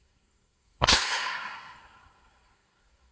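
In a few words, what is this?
revolver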